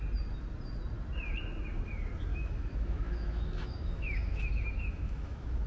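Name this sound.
bird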